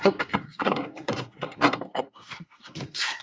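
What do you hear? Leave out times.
Ford Transit's plastic windshield-camera trim cover being pressed and snapped back into place by hand: a run of irregular plastic clicks and knocks with rubbing between them.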